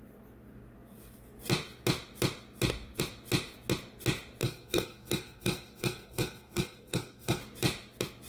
Sound effects > Objects / House appliances
Pen tapping 1
pen tapping on a desk